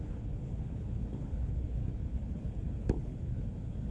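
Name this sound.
tennis racket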